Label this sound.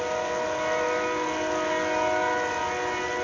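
train horn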